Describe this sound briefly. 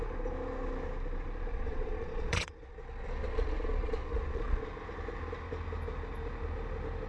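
Dirt bike engine running at low speed on a rocky trail, its note wavering up and down with the throttle. Clatter from the bike over rocks.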